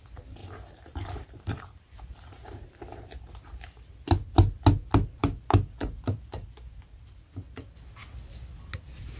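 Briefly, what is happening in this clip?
Wire whisk stirring thick cake batter in a glass bowl: soft scraping and stirring.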